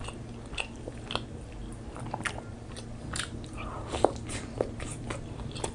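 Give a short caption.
Close-miked chewing, lip smacking and wet mouth clicks of a man eating butter chicken, rice and garlic naan with his hands. There are frequent short sharp clicks and smacks throughout.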